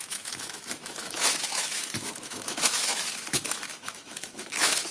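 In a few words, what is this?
foil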